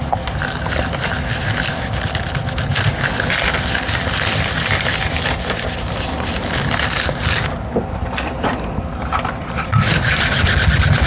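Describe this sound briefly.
Hands rubbing wax paper laid over an inked gel plate, a soft papery rubbing that presses the paper down to lift the background ink off the plate.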